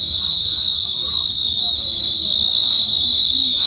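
A steady high-pitched tone that does not waver, over faint background voices and a low hum.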